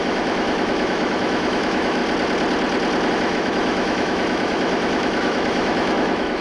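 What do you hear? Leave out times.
Ship's engine running steadily in its engine room, growing gradually louder.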